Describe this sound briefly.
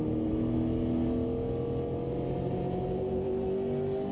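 Race truck's engine heard from inside the cab under racing load.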